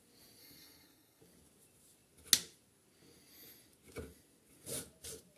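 Pliers and hands pulling the old cord out of a small-engine recoil starter pulley: mostly quiet handling, with one sharp click a little before halfway and a few softer knocks near the end.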